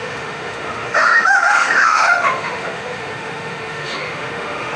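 A rooster crows once, about a second in, lasting about a second and a half, over a steady background hiss. A short high chirp follows near the end.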